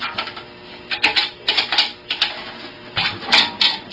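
Irregular sharp metallic clicks and taps, about a dozen, from the tension hardware of a banjo pot being worked and handled. The loudest few come in a quick cluster near the end.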